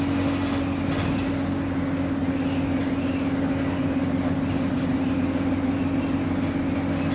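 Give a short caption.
Diesel engine of a double-decker bus running under way, heard from inside the passenger saloon: a steady drone that rises and falls slightly in pitch, with a few short knocks and rattles from the body.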